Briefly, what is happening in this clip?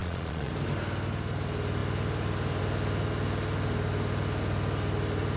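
Tractor engine running steadily while driving a small square baler through the PTO.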